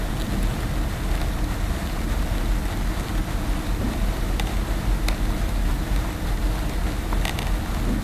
Woodbridge, UK - hose drag through sandy soil